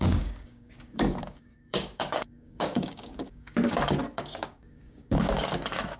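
Supplies dropped one after another into an empty cardboard box: binoculars, a marker, a tape dispenser, a hot glue gun and a roll of duct tape. They make a string of thuds, several of them close together.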